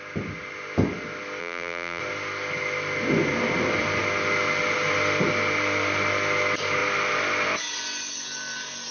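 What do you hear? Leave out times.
Craftsman 10-inch radial arm saw running and cutting wooden beams to length.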